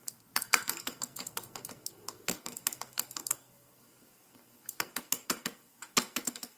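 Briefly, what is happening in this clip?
Quick runs of light clicks and taps of a hard plastic Lego Duplo figure knocking against Duplo bricks and baseplate studs. A long run of clicks first.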